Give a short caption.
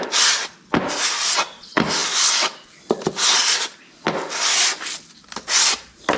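Aluminium cylinder head of a Briggs & Stratton 8 hp engine rubbed back and forth on 400-grit sandpaper laid flat on glass.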